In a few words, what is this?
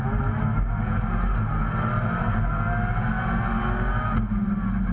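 car engine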